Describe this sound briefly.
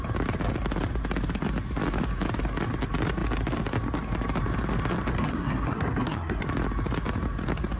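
Aerial fireworks barrage: a dense, unbroken run of shell bursts and crackle, loud throughout with no pauses.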